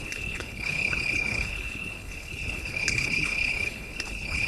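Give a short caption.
Night chorus of calling animals in grass.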